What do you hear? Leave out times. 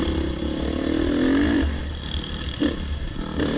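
Off-road dirt bike engine revving up and down as the throttle is opened and closed again and again, heard close up from the rider's helmet, with knocks and rattles from the bike over rough ground.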